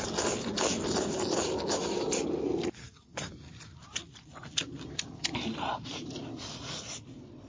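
A person loudly slurping bean sprouts and spicy broth off chopsticks. The slurp cuts off abruptly about two and a half seconds in and gives way to close-up chewing with small wet clicks and lip smacks.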